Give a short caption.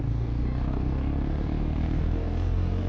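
Enduro motorcycle engine running under load on a gravel road, heard from the rider's own bike.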